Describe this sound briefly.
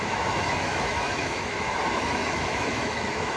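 Passenger train coaches rolling past at close range: a steady, loud rush of steel wheels on the rails.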